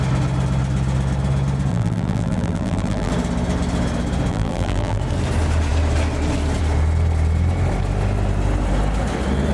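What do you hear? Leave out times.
Scania 143-420's 14-litre V8 diesel running through a straight open exhaust pipe.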